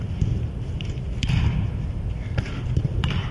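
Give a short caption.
Soccer ball being played back and forth with the feet: about a dozen sharp thuds of boot on ball at irregular intervals, some coming in quick pairs of two touches, each echoing in a large indoor hall.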